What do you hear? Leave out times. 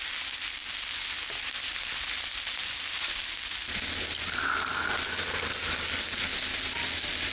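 Beef intestines sizzling on a hot grill pan: a steady frying hiss.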